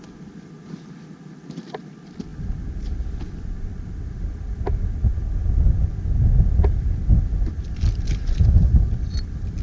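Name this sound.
wind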